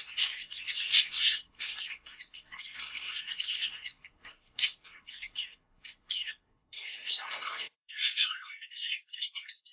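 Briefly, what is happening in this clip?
Parrots chattering.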